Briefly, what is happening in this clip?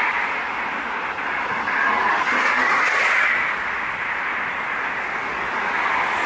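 Road traffic going by.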